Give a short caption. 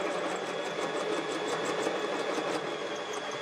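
Cordless drill driving a hole saw into a board.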